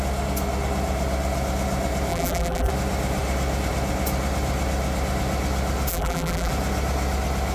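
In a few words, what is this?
diesel locomotive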